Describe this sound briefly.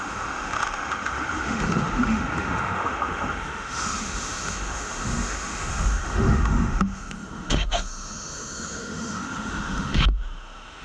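Underwater sound through a diving camera.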